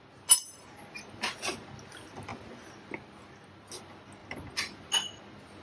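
Steel ladle stirring stew in a pan, clinking and knocking against the pot in a string of sharp, irregular clicks, the loudest about half a second in.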